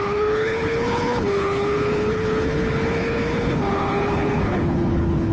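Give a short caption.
Honda Fireblade's inline-four engine pulling away under throttle.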